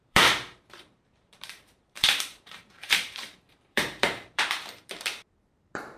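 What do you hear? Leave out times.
Hatchet blade chopping into a thin wooden board on a wooden chopping block.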